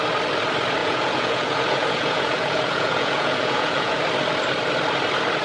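Steady blower drone of a clean-bench fan, with a light click or two of a drive being handled about a quarter of half a second in.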